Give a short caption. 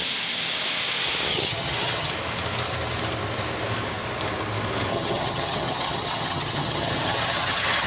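Model railway running: a steady low mechanical hum under a noisy hiss.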